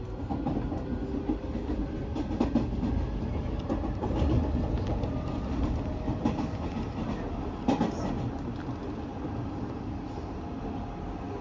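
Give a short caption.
Hanshin 9000 series electric train heard from inside the passenger car as it pulls away.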